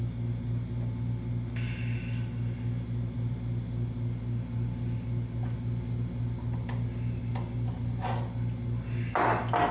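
Kitchen counter work over a steady low electrical hum: a brief faint hiss about two seconds in, a few light clicks, then two sharp knocks near the end, like a utensil or container being set down or tapped on the counter.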